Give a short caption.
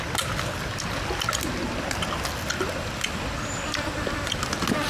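Grilled shrimp shells crackling and clicking as they are peeled apart by hand, a run of many small sharp clicks.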